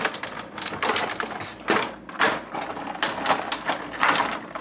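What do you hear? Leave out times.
Refrigerator being opened and loaded by hand.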